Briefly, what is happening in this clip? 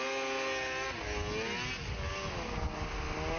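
Ski-Doo snowmobile engine running under way, its revs rising and falling again and again as the throttle is opened and eased.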